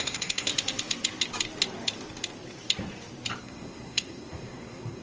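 BMX rear cassette hub freewheeling: the stock hub, tweaked to run loud, gives a rapid ratchet clicking that slows to single clicks as the wheel coasts down, and it dies out about four seconds in.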